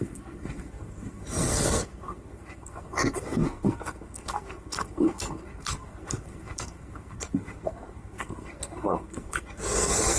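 Close-up eating sounds of someone eating pork curry and rice by hand: wet chewing and lip smacks scattered throughout, with two longer slurping sounds, a short one about one and a half seconds in and a louder one near the end.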